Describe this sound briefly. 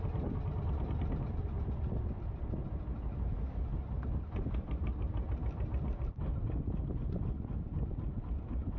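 A wooden fishing boat's engine running steadily, with waves splashing against the hull.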